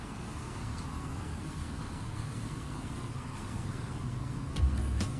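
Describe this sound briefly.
Street traffic: a steady low rumble of passing vehicles.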